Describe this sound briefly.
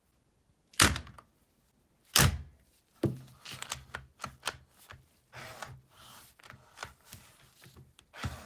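Handling of a cordless drill's chuck and a hex key: rustling and scraping broken by a series of sharp metal knocks and clicks.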